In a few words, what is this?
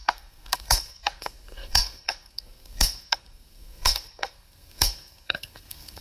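axe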